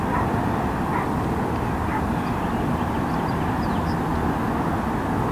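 Steady outdoor background noise: an even low rumble with a few faint, short high chirps scattered through it.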